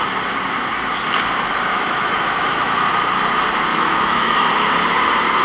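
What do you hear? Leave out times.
Racing go-kart engine running continuously, its pitch climbing and dropping again and again as the revs rise and fall.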